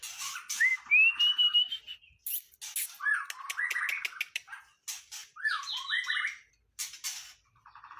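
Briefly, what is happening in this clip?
White-rumped shamas singing.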